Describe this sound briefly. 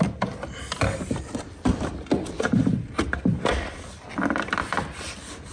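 Hands working a corrugated plastic vent hose and its plastic fittings in a toilet cassette compartment: irregular clicks, knocks and rustles.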